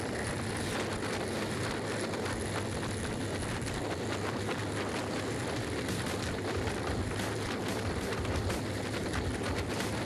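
Steady road-travel noise from riding along a highway: an even engine and tyre rumble with no distinct events.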